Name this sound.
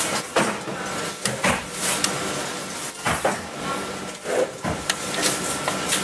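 multimeter probes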